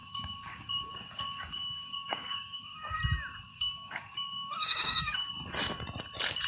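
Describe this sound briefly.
A herd of goats bleating.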